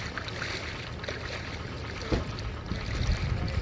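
Wind buffeting the microphone over a steady low rumble, with stronger gusts about halfway through and again near the end.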